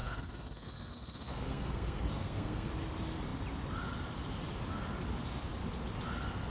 Королёв, Московская обл., Россия - Bird trills
There are bird trills in the forest in this nice and warm sunny day. Human voices, dog barking and the voices of other birds are also heard sometimes.
Recorded with Zoom H2n, 2ch surround mode.
Московская область, Центральный федеральный округ, Россия, 25 May, ~14:00